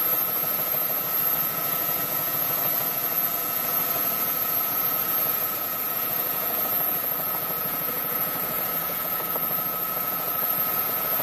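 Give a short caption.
Helicopter turbine and rotor running steadily, heard from inside the cabin: a rushing noise with steady high whines, as the helicopter descends to land.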